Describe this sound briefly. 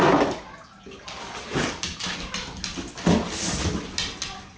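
A dog nosing through cardboard boxes stuffed with paper: irregular rustling and scuffing of cardboard and paper, broken by several sharp knocks as the boxes are bumped.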